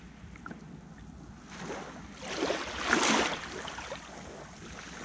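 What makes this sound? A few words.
sea waves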